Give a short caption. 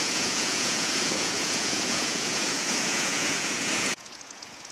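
Swollen river in spate, white water rushing in a loud, steady, unbroken wash.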